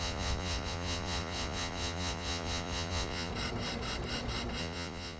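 Model cross-compound two-cylinder steam engine running, giving a fast, even beat of about five or six strokes a second. The beat trails off near the end.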